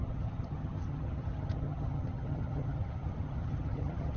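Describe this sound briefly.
A steady, high-pitched chorus of summer insects runs throughout, pulsing slightly. Under it is a continuous low rumble.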